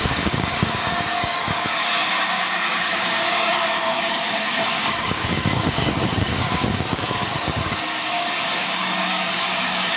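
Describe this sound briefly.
Sawmill band saw running and resawing meranti boards fed along its roller table: a steady machine noise.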